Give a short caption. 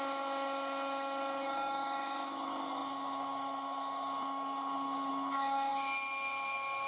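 DIY CNC router spindle milling slots in aluminium plate with an end mill: a steady high whine mixed with cutting noise.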